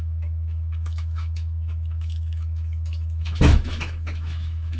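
A steady low hum, with one loud, sharp knock about three and a half seconds in.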